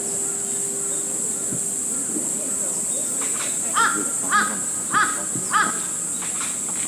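Four harsh caw-like bird calls, each about half a second after the last, over a steady high hiss.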